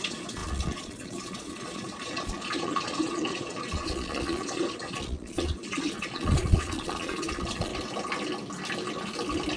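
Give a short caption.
A long stream of urine splashing into toilet water, running steadily for most of the time with a couple of brief breaks.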